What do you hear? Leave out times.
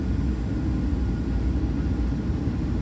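Cabin noise inside a Boeing 737-900 airliner: a steady low rumble of its engines and the airflow.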